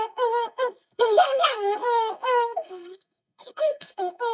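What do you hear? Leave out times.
Background novelty track of a high-pitched voice chanting short repeated 'dang' syllables in a quick, even rhythm.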